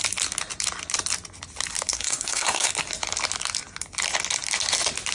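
Clear plastic wrapper crinkling and crackling as it is pulled off a small paper sticker box by hand, with a louder crackle about two and a half seconds in.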